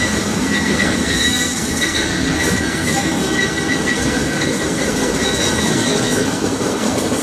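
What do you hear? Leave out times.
Diesel freight locomotive running slowly along the track.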